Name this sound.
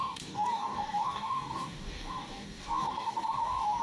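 zebra dove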